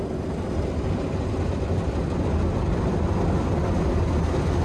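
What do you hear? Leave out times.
Express tunnel car wash machinery running around the car on the conveyor: a steady low rumble and rush of wash noise.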